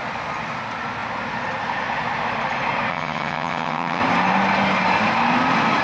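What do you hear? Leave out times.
Freightliner Class 70 diesel locomotive 70006 hauling a container train, growing louder as it approaches.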